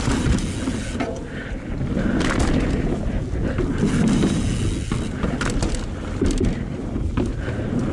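Mountain bike rolling over a wooden plank boardwalk, its tyres clattering irregularly across the slats, with a rushing noise of riding and loose brake cables rattling on the bike.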